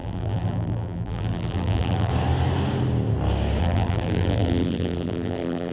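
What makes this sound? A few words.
skateboard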